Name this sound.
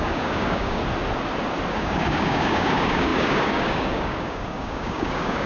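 ocean waves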